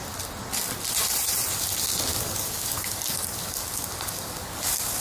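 Steady pattering hiss with small crackles, like an ambient rain track.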